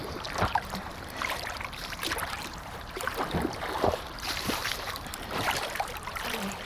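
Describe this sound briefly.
Lake water sloshing and splashing right at a camera held at the surface.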